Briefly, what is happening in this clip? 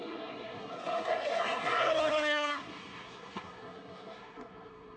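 The 6.0-litre V12 of a Lola-Aston Martin B09/60 LMP1 racing car at speed.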